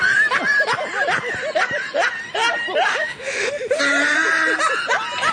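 Several people laughing and snickering in a fast run of short chuckles.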